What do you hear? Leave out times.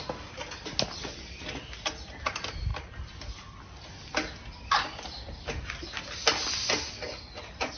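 Irregular light clicks and knocks of metal parts being handled as a titanium exhaust silencer is fitted onto a dirt bike's frame.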